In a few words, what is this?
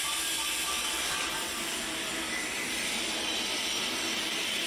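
workshop machinery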